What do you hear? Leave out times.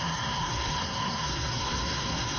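Red electric fan running: a steady hum with a faint constant whine and the rush of moving air, unchanging throughout.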